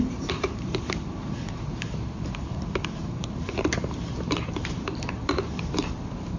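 A Chow Chow chewing on a plastic grooming-tool handle: irregular sharp clicks and crunches as its teeth bite down on the hard plastic.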